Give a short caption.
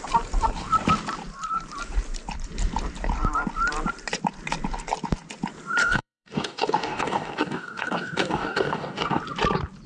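Kangal shepherd dog lapping and gulping a wet mash of barley flour and soaked bread from a bowl: a quick, irregular run of wet clicks and slurps.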